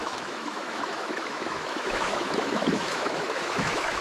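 Creek water rushing steadily through the opening torn in a beaver dam, growing slightly louder over the few seconds.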